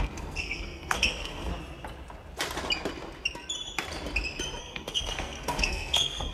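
Badminton play: sneakers squeaking in short bursts on the wooden gym floor, mixed with frequent sharp racket hits on shuttlecocks and footfalls.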